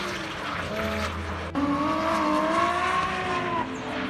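Drift cars sliding through a corner, engines at high revs with tyre squeal. After an abrupt cut about one and a half seconds in, a louder wavering pitched note rises and falls for about two seconds.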